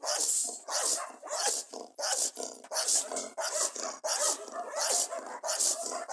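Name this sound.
dog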